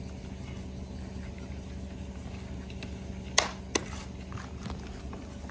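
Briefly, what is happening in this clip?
Steady low background hum.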